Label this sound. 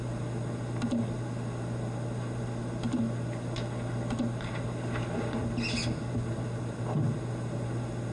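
computer keyboard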